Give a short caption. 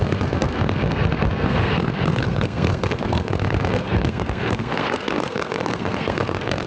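A large aerial fireworks display: a dense, unbroken barrage of shells bursting with bangs and crackling, dozens of reports overlapping throughout.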